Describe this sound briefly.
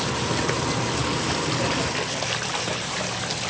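Commercial kitchen sounds in several short takes.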